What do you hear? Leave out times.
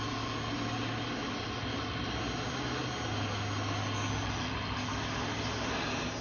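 Haas CNC vertical machining centre powered up and running.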